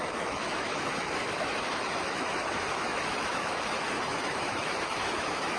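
Fast-flowing floodwater rushing steadily as it spills across a road.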